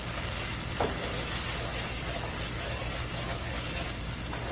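Thick onion-tomato masala sizzling quietly in a sauté pan as it is stirred with a wooden spoon, with a light knock of the spoon against the pan about a second in.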